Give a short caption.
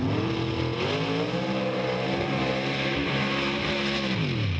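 Mud trucks' engines revving hard through the mud.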